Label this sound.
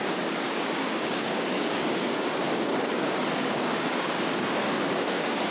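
ocean surf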